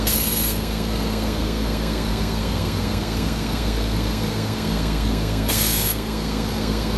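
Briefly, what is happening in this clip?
Automatic powder coating booth running.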